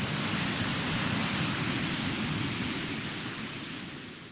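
Ocean surf washing on a beach, a steady rushing noise that fades out near the end.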